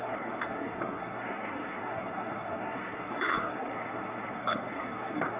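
A few faint, sharp glassy clicks, four in all and spread out, over a steady low hiss.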